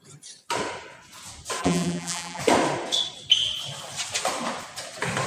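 Badminton doubles rally: rackets striking the shuttlecock and players' feet moving on the court, a string of sharp hits and thuds, with a few short high squeaks near the middle.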